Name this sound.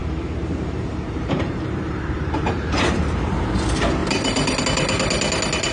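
hydraulic breaker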